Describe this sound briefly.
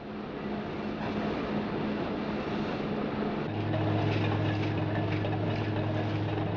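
Steady mechanical noise, a hissing rush.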